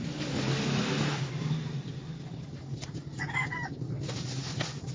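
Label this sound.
vehicle engine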